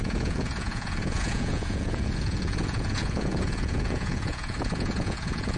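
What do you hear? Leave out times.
Solis 5015 4WD tractor's diesel engine running steadily under load as its rear blade pushes soil up into a field bund.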